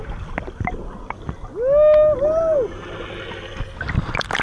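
Underwater sound heard through a camera's waterproof housing: bubbles clicking and popping, and about two seconds in a muffled voice-like call in two rising-and-falling parts, the loudest sound. Near the end, sharp splashing as the camera breaks the surface.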